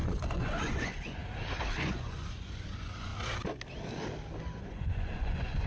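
Electric RC monster truck driving on dirt, its brushless motor whining up and down in pitch over the crunch of tyres on gravel, with a few sharp knocks from the truck hitting the ground.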